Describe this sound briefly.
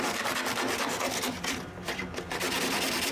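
Handsaw cutting through a black plastic air-inlet duct fitting in rapid back-and-forth strokes.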